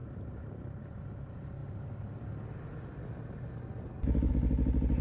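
Snowmobile engine running steadily, heard as a low drone. About four seconds in it becomes much louder and closer, an even, fast-pulsing engine note.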